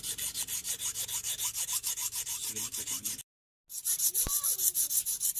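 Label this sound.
metal file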